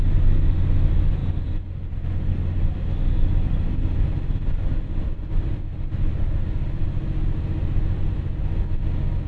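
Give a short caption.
Ibara Railway IRT355 diesel railcar heard from inside while under way.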